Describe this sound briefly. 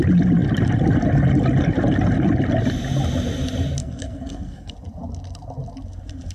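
A scuba diver breathing through a regulator, heard underwater: short hisses of inhalation alternate with longer low rumbling gurgles of exhaled bubbles.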